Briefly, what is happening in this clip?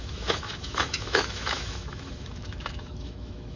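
Plastic bagging rustling and a few sharp knocks as things are shifted and pulled out of a dumpster.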